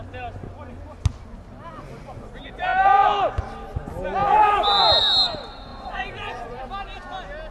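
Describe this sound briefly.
Players shouting to each other across a soccer pitch, with ball kicks thudding now and then.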